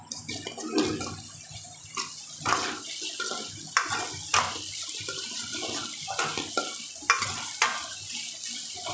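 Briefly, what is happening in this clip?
Drained, boiled vegetables sizzling in hot oil in a kadhai, with a metal ladle clacking and scraping against the pan many times as they are stirred and tossed.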